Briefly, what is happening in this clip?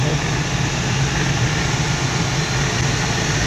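Steady rush of air over the canopy of a Duo Discus glider in flight, with a low hum underneath, getting slightly louder as airspeed picks up.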